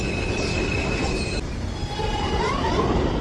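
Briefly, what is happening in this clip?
New York City subway trains running through an underground station: a steady rumble and rail clatter, broken by a few sudden cuts.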